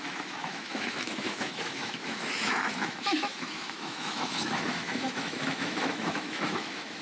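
Ferrets scrambling and burrowing in a bedspread: a continuous fabric rustle full of small scratchy crackles, loudest about two and a half seconds in.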